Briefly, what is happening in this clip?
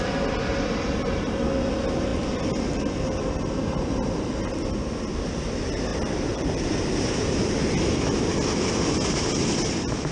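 Ocean surf breaking and washing up a sandy beach in swells.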